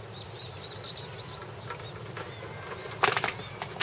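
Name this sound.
birds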